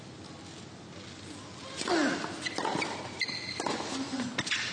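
Tennis rally: sharp racket strikes on the ball about once a second, starting about two seconds in, the first with a player's grunt, over a quiet stadium crowd.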